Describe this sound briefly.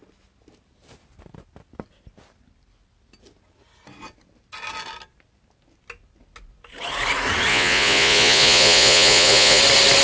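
A few faint handling clicks.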